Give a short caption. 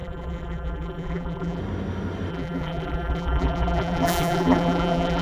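Class 66 diesel-electric freight locomotive, with its two-stroke V12 EMD diesel engine running, drawing a container train past at close range. It grows steadily louder as the locomotive approaches and goes by.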